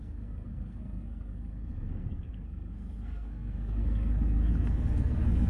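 A vehicle engine idling, a low steady rumble that grows louder about three and a half seconds in.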